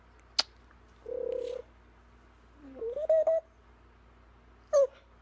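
African grey parrot making a string of short vocal sounds: a sharp click, a brief low hum about a second in, a short rising call halfway through, and a quick falling squawk near the end.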